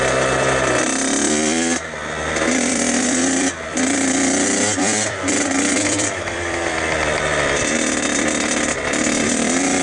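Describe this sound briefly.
Dirt bike engine revving hard and easing off over and over as the rider works the throttle.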